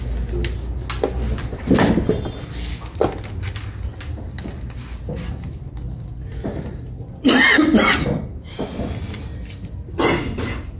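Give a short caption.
A person coughing several times in a small room.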